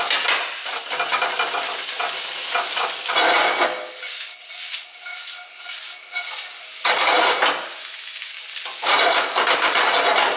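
Cauliflower rice with peas and egg sizzling in a nonstick skillet, stirred and scraped with a spatula in several louder bursts over a steady frying hiss.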